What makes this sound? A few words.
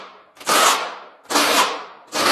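trowel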